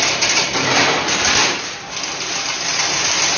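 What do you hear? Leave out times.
Automatic chain link fence machine running, weaving wire into diamond mesh.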